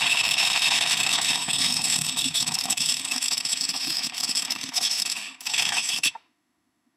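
Small induction motor of a cheap slow juicer running with a loud rattle for about five seconds, then a short second burst. The rattle is the sign of its shaft wobbling in a slack, worn plastic bearing.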